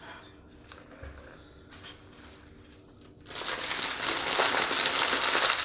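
Yellow paper burger wrapper being crumpled and folded by hand, a loud dense crinkling that starts about three and a half seconds in, after a quiet stretch with a faint steady hum.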